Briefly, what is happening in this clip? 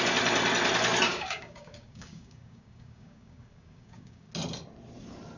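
Electric domestic sewing machine running at a steady speed, stitching a hem.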